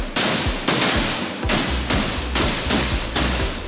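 Fireworks going off in quick succession: a rapid series of bangs and crackling bursts with thuds beneath them.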